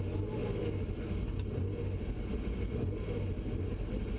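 Porsche 911 rally car's air-cooled flat-six engine running steadily at low revs, heard from inside the cabin.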